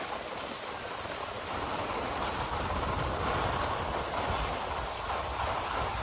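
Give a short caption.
Skis sliding over groomed snow.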